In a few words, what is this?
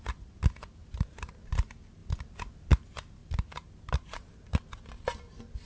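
tin tapping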